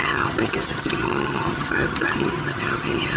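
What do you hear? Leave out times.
A person whispering faintly, with a few small clicks and handling sounds.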